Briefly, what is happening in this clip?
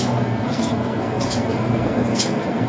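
A kitchen knife cutting onion, sweet pepper and scallion held in the hand over a bowl: irregular crisp clicks and snicks, over a steady low hum.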